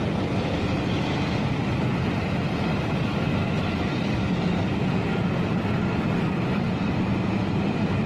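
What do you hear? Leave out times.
A train of passenger coaches rolling slowly past, with the Class 52 diesel-hydraulic locomotive's Maybach engine running steadily ahead of them. By the recordist's ear the locomotive is running on only one of its two engines.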